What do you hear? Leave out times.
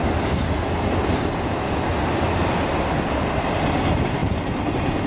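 Freight cars of a Union Pacific mixed freight train rolling past: a steady heavy rumble and rattle of steel wheels on the rails.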